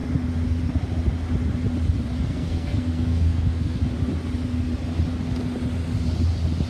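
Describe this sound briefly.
Motorboat engine running at a steady pitch while the boat is under way, with wind noise on the microphone.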